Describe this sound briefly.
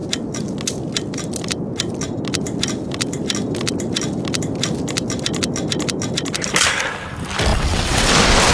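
A low rumble slowly swells while sharp cracks come faster and faster.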